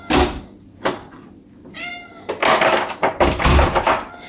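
Black-and-white domestic cat meowing in several short calls, mixed with a few thumps and knocks.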